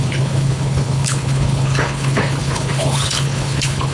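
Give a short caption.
A person biting and chewing food, with scattered faint crunches and mouth clicks, over a steady low hum.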